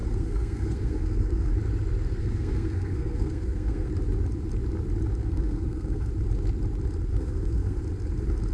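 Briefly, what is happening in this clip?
Steady low rumble of wind buffeting the bicycle camera's microphone while riding, mixed with road noise.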